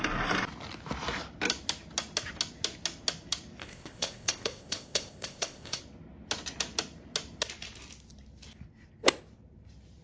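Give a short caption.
Plastic toy car playset: a toy car rolling down a plastic ramp.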